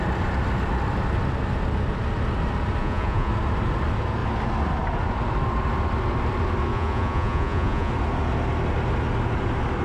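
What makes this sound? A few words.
kart engine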